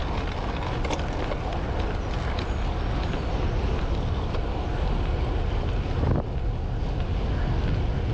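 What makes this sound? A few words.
bicycle riding wind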